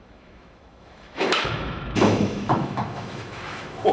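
TaylorMade M1 2017 driver striking a golf ball about one and a half seconds in: a sharp impact, followed at once by a thud as the ball hits the simulator screen, then a few lighter knocks.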